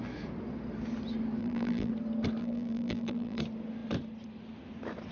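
A vehicle engine idling with a steady low hum that fades near the end, with four sharp clicks or knocks in the middle.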